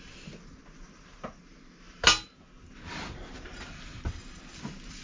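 Kitchen utensils clinking and knocking against a plate, pot and cutting board as food is served and the steak is set up for carving, with one sharp clink a little over one and a half seconds in and a few lighter knocks around it.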